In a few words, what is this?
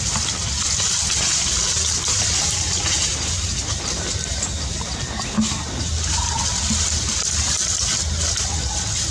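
baby monkey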